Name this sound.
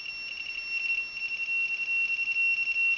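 satellite finder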